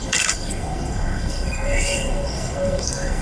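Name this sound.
eggshell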